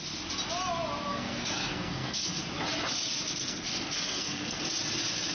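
Aluminium foil crinkling and rustling in irregular crackles as it is folded by hand around a burger, over a steady low background hum.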